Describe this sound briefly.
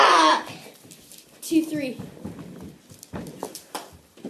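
Children playing knee hockey.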